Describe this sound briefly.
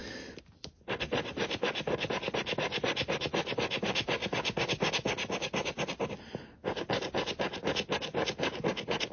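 Scratching off the latex play panel of a £1 Blazin' 7s scratchcard.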